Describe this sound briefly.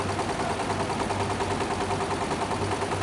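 Computerized embroidery machine stitching at speed.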